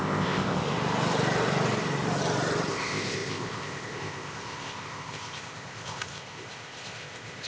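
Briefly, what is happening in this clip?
A motor vehicle passing.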